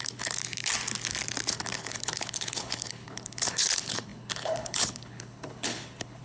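Foil wrapper of a Pokémon trading card booster pack being torn open and crinkled, a dense crackling with louder bursts about a second in and around four seconds in, quieter near the end as the cards are slid out.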